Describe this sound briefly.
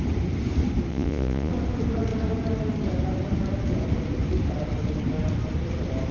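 Heavy tropical rain falling steadily on the station platforms and roofs.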